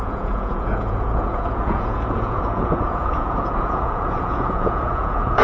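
Steady city street noise with a low traffic rumble, and a single sharp click or knock near the end.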